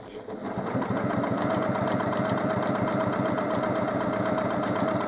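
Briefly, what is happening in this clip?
Electric domestic sewing machine stitching a seam through layered patchwork fabric, its needle running at a fast, even rate.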